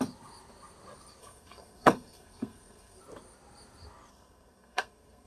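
A few sharp knocks and clinks of clay pots being handled and set down on a table, the loudest about two seconds in. A faint steady chirring of insects runs underneath.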